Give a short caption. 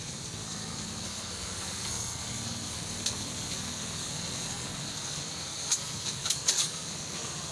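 A coach's diesel engine running steadily, heard from inside the cabin over the hiss of tyres on a wet road.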